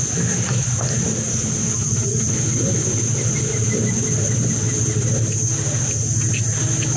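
Steady high-pitched chorus of insects droning without a break, over a low steady rumble.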